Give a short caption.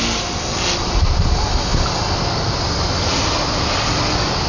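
Walkera 4F200 RC helicopter with an upgraded Turbo Ace 352 motor on an 18-tooth pinion, in flight. Its high motor and gear whine wavers up and down in pitch over a steady rushing rotor noise.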